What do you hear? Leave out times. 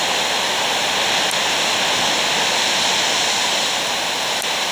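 Sea surf breaking on rocks below a cliff, heard from above as a continuous wash of noise that slowly swells and eases.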